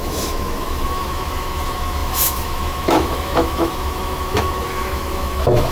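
A few scattered knocks and clanks as the base of a small Ajanta aluminium pressure cooker is handled and set down on a gas stove's burner grate; the loudest knock comes near the end. A faint steady hum runs underneath.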